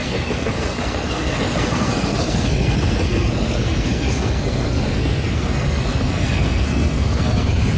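Double-stack intermodal well cars of a long freight train rolling past: a steady rumble and rush of steel wheels on the rails, growing slightly louder.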